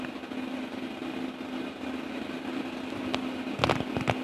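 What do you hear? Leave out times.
A steady low mechanical hum.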